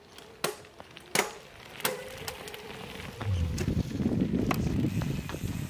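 Electric mountain bike rolling past close on a gravel trail: tyres crunching over gravel, loudest a little after the middle, after a few sharp clicks and knocks from the bike and a faint steady whine.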